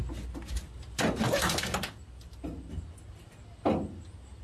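Tack-welded steel angle-iron frame clanking and scraping against the steel pickup bed as it is set in place for a test fit, with a burst of metal clatter about a second in and a single sharp knock near the end.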